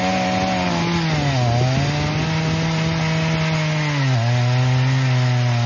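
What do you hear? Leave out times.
Dolmar 120si 68cc two-stroke chainsaw on an Alaskan mill with a 24-inch bar, running at full throttle while ripping a slab lengthwise from a log.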